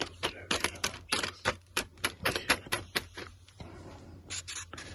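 Old corroded metal coins clicking and scraping against each other on a paper plate as they are moved about by hand: a quick run of light clicks for about three and a half seconds, then a few more about four and a half seconds in.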